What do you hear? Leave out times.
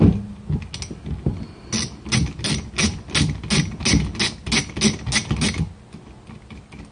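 Hobby motor with a propeller attached, driven through an ESC, sputtering: irregular clicks and knocks.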